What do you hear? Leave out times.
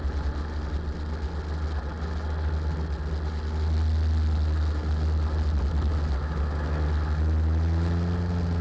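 Racing car engine running hard, its pitch climbing several times as it accelerates.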